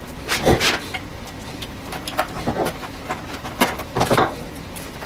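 Small pieces of a 3D stadium puzzle being handled and pressed into place: scattered faint clicks and scratches, with the sharpest taps a little under half a second in and about four seconds in.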